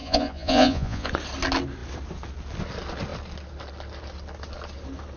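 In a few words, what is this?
cleaning rod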